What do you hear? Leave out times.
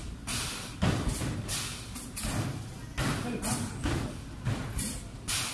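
Rapid shooting at an arcade basketball machine.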